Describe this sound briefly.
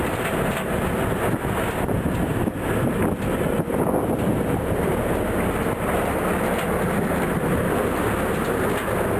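A boat under way on choppy water: its motor runs steadily under a loud, even rush of water and wind.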